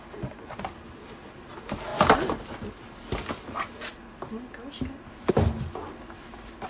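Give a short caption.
A rigid cardboard box is handled and its lid lifted off, with paper rustling and scattered knocks.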